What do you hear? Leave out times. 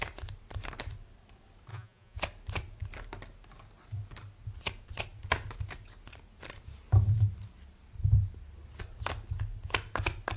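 A deck of tarot cards being shuffled by hand, with many quick, irregular snaps and clicks of card edges.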